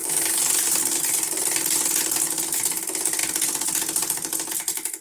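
Prize wheel spinning, its clicker ticking rapidly against the pegs, the clicks spreading out as the wheel slows down.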